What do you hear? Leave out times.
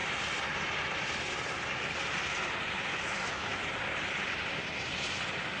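Class 44 three-cylinder 2-10-0 steam locomotive working hard with a heavy freight train, its exhaust beats running together into a steady roar. The sound grows louder as the train draws near.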